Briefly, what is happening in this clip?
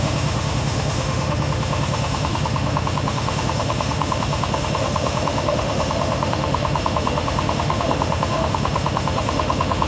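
Stationary diesel engine running steadily with an even chugging beat, driving a homemade bandsaw mill whose blade hisses as it rips lengthwise through a log.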